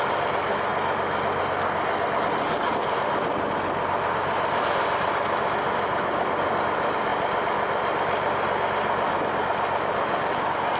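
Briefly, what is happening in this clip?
Fishing boat's engine running steadily at sea, with a constant rush of wind and water.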